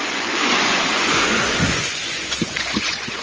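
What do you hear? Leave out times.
Small waves washing on a sandy shore.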